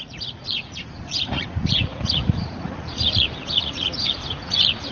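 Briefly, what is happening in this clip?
A flock of sparrows chirping.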